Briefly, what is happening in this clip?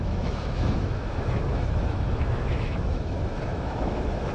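Wind buffeting the microphone over the steady rush and splash of water under a wingfoil board riding at speed.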